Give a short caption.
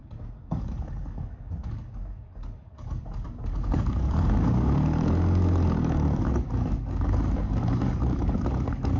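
Large armoured-vehicle engine revving up and falling back in three long swells, with dips to a lower, rougher note between them.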